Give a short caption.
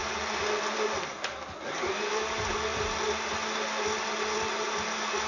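Electric countertop blender running, churning ice cream and milk into a thick drink.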